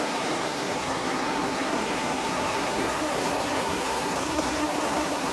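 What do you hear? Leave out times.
Loud, steady rush of whitewater rapids.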